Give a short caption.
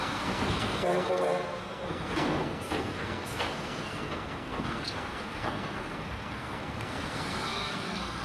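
McNeilus front-loader garbage truck lifting a steel dumpster over its cab and emptying it. The diesel engine revs up and down several times to drive the hydraulic arms, with loud bangs and clangs as the bin knocks and its contents drop into the hopper.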